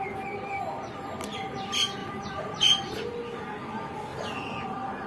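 Birds chirping, with two louder short, sharp chirps about two and three seconds in.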